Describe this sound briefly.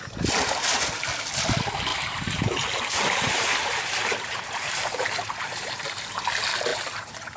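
Water splashing and dribbling as a bamboo box fish trap is lowered into shallow river water and a man wades around it setting it in place, with a few sharp knocks among the splashes.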